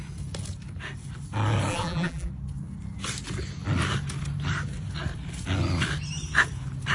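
Border collie making several short, rough playful growls and grunts while it plays.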